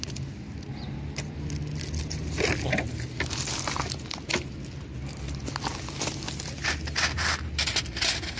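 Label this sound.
gravel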